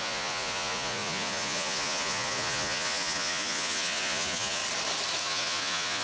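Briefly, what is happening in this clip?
Lionel toy trains running on three-rail tinplate track.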